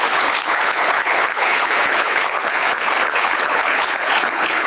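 Audience of a seated crowd applauding steadily, a dense patter of many hands clapping.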